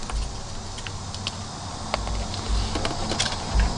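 Scattered small clicks and taps with a few dull low thumps: hands stretching the last of the sunshade's bungee cords and hooking it in place.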